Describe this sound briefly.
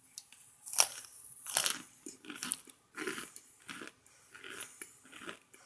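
A person biting and chewing a hard, crunchy chunk of microwaved cornstarch.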